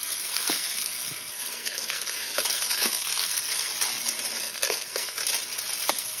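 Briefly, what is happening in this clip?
Shark upright vacuum running on carpet, sucking up crunchy debris: a steady suction noise dotted with frequent sharp crackles and clicks as bits are pulled through and hit the canister.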